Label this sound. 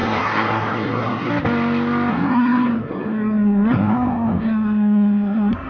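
race car engine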